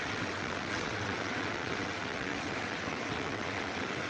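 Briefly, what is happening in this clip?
Electric fans running: a steady rush of moving air with a low, even motor hum underneath.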